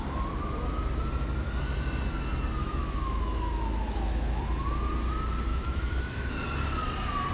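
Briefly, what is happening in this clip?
A siren wailing.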